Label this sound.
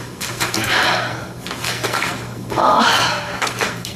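breathing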